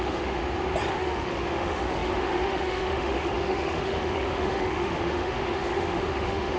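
Steady urban mechanical drone with a constant low hum that does not change in level or pitch.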